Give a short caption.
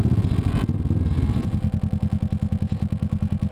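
Kawasaki ER-6n's parallel-twin engine running under way in traffic, its note rising and dropping several times with throttle and gear changes.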